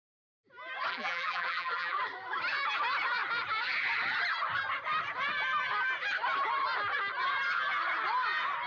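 A group of children laughing together, many high voices overlapping in a dense, continuous mass. It starts suddenly after a moment of silence, just under half a second in.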